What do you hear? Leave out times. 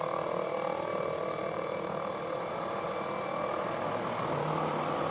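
MD 520N NOTAR helicopter in flight close by.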